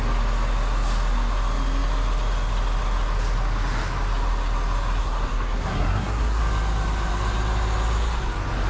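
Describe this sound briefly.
Cement mixer truck's diesel engine running and road noise heard from inside the cab while driving on the freeway.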